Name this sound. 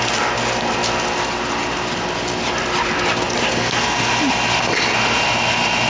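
dog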